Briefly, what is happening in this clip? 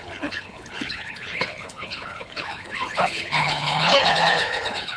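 A flock of Embden geese honking.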